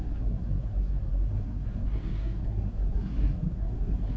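Steady low background rumble, with two faint soft hisses about two and three seconds in.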